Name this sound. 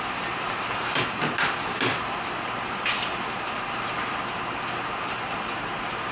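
sword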